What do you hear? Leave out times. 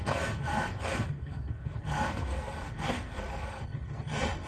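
HP Smart Tank 515 inkjet printer printing its print-head alignment page: repeated short mechanical strokes of the print carriage and paper feed.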